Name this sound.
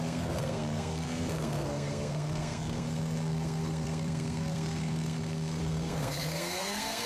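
car engine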